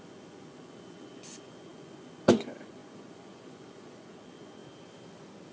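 One short, sharp burst from a hair glossing spray about two seconds in, after a fainter brief hiss about a second in; otherwise quiet room tone.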